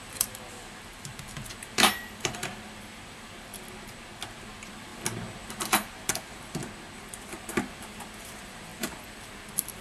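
Irregular small clicks and taps from fingers working a display flex cable and connectors inside an opened smartphone, with two louder clicks about one and a half seconds in and near the end.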